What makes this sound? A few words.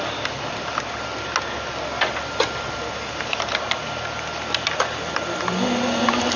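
helicopter turbine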